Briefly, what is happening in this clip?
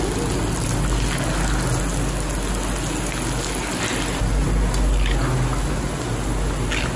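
Deep-frying oil sizzling faintly around balls of idli-batter bonda dough.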